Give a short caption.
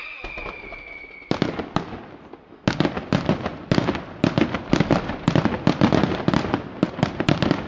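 Aerial fireworks display.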